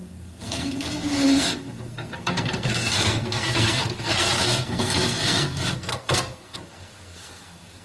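Glass door of a wooden display cabinet being pushed and slid by hand, with a run of rubbing and scraping for about six seconds. A sharp click comes near the end of it.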